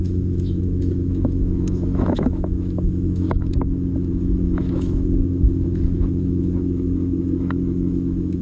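Small boat's engine running steadily at an even speed, with a few light knocks over it.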